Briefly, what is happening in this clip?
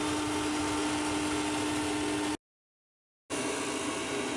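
Wood-gas gasifier's motor-driven blower running steadily with a constant hum.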